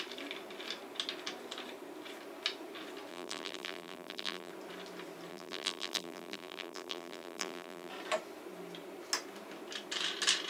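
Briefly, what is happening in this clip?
Small scattered clicks and ticks of tripod hardware being handled as the ball head of a K&F Concept S210 tripod is unscrewed from its centre column.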